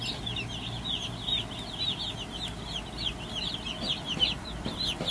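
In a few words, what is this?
chicks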